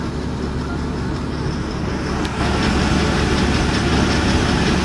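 A combine harvester runs steadily. About two and a half seconds in, the sound turns louder and a dense rushing hiss joins it as threshed rice grain pours from the unloading auger spout.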